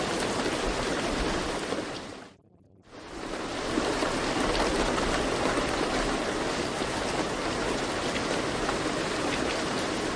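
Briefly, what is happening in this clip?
Steady rain sound, an even hiss of rainfall.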